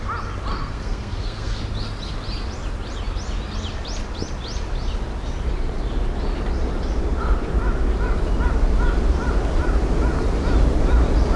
Katsura Imperial Villa gardens, Kyoto - gardens sonority